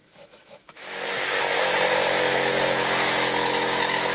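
Electric power saw cutting a notch into a wooden floorboard. It starts about a second in and runs at a steady speed.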